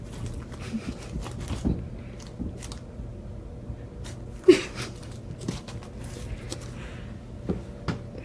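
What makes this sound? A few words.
plastic wrapper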